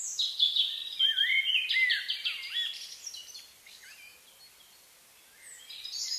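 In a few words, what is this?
bird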